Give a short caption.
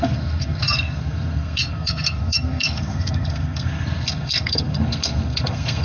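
Metal hand tools clinking and clicking now and then, sharp separate knocks, over a steady low hum.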